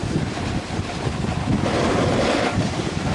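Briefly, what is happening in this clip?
Skis sliding and hissing over packed snow, with wind rushing on the microphone.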